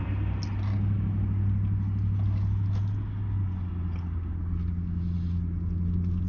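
A car's engine idling, heard from inside the cabin as a steady low hum that shifts slightly in pitch about four seconds in. A few light clicks of a plastic fork in a plastic food container sound over it.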